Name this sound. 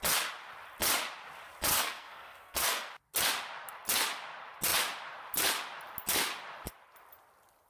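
rifle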